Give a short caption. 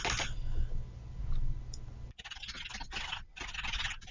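Typing on a computer keyboard.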